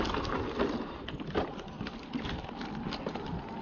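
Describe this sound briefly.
Hardtail e-mountain bike rolling fast down a dirt forest singletrack: continuous tyre noise on dirt and dry leaves, broken by many small knocks and rattles as the bike goes over bumps, with wind on the mic.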